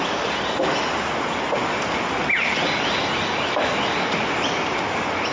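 Steady outdoor background hiss with a faint high steady hum, a few short sharp clicks, and one brief falling bird chirp about two and a half seconds in.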